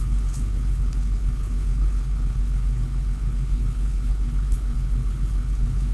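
Steady low background hum, with a few faint light ticks of trading cards being handled and shuffled in latex-gloved hands.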